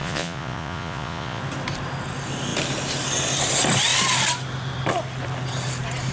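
R/C monster truck launching off a dirt jump ramp: its motor whine and tyre-on-dirt rush build to their loudest as it leaves the ramp, the whine swelling and falling in pitch, then cut off abruptly about four and a half seconds in. A sharp knock follows about half a second later as it comes down.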